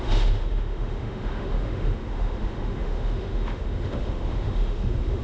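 Tour trolley bus's engine running with a steady low rumble as it passes close alongside a moving bicycle. A short knock comes about half a second in.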